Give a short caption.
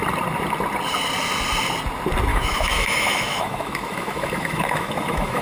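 Underwater sound of scuba diving.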